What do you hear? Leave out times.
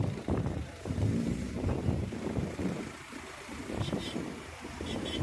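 Car engines running, uneven in loudness, with people's voices mixed in.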